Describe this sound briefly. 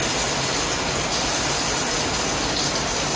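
Onions and ginger-garlic paste sizzling in hot oil in a cooking pot, a steady hiss.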